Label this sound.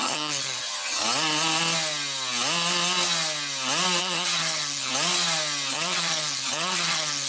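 motorcycle engine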